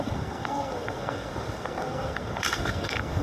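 Footsteps on a paved sidewalk with faint voices in the background, and two sharp clicks a little after two and a half seconds in.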